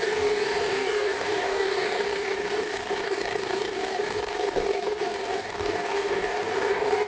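Homemade fake motorbike silencer made from a plastic Mountain Dew bottle on a bicycle's rear wheel, the spinning spokes catching the plastic to make a steady, engine-like buzz. It cuts off abruptly just before the end.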